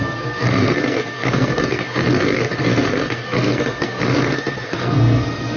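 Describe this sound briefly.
Philips electric hand mixer running, its beaters whipping egg whites toward soft peaks.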